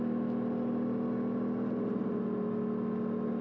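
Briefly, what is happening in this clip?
Suzuki V-Strom 800DE's 776 cc parallel-twin engine heard through its exhaust, cruising at a steady speed on the open road.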